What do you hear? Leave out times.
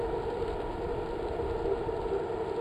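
A steady mechanical drone, as of a vehicle running: a constant hum over a low rumble, unchanging throughout.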